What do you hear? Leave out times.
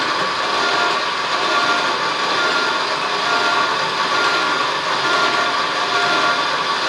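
Battery-powered electric hoist running steadily as it winds its cable to lift a small airplane's tail.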